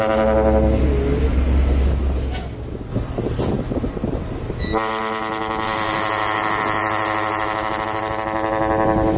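Dump truck's roof-mounted trumpet air horns blowing a steady chord, a "kapal darat" ship-style horn. One blast cuts off about half a second in, leaving truck engine and road noise, and a second long blast starts about four and a half seconds in and lasts about four and a half seconds.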